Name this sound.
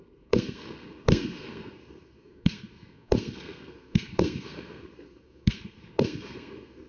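firework battery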